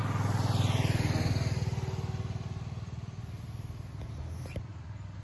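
A motor vehicle's engine passing on the road, growing louder for about the first second and a half and then fading away.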